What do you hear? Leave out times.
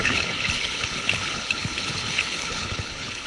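Sea washing and splashing against rocks, a steady rushing wash with a few short clicks scattered through it.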